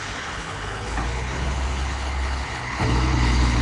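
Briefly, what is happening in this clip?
Diesel semi-truck engines running loud and low as the big rigs pull away and pass close by, one after another.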